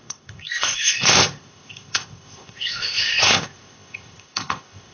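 Small cordless electric screwdriver driving the laptop's heatsink screws: its motor hums and whirrs in three short runs, each ending in a sharp metallic click.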